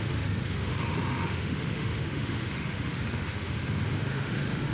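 Motorbike ride in street traffic: the bike's small engine running steadily under a constant rush of road noise.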